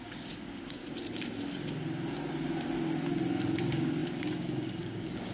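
Cat eating from a plate, with scattered small clicks of chewing and licking. A louder low rumble swells up through the middle and fades again.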